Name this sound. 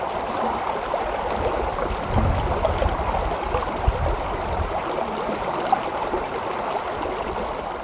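river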